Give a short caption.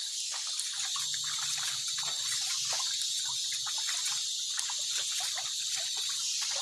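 A steady, high-pitched chorus of insects over a shallow stream trickling.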